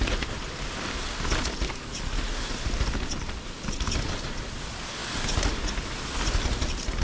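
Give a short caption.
170 mm-travel enduro mountain bike descending rough, rocky singletrack: tyres rolling over dirt and rock with a constant clatter of knocks and rattles from the bike. Steady wind rumble on the bike-mounted camera runs underneath.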